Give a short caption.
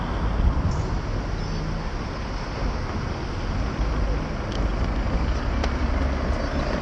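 Street traffic noise heard from a moving recumbent bicycle, with low wind rumble on the microphone.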